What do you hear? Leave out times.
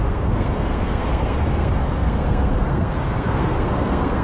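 Steady street traffic noise from passing cars, with a low wind rumble on the microphone.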